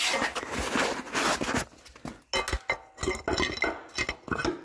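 Rough scraping and rustling for about two seconds, then a run of sharp metallic clinks and clanks with a short ring, as the engine and transaxle assembly are shifted and worked free on an engine hoist.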